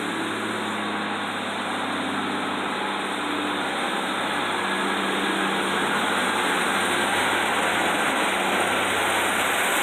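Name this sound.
diesel train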